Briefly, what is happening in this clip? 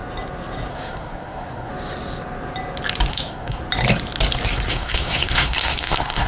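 Wire balloon whisk beating sour cream into cream cheese in a glass bowl.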